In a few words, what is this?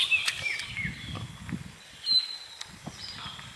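bird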